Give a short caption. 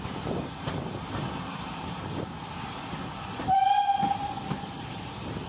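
Heritage steam train running, heard from one of its carriages: a steady rumble with frequent clicks and clatter from the wheels over the rails.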